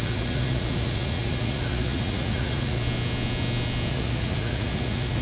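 Steady low electrical hum with a faint, even high whine and hiss: the room tone of the gym, with no events.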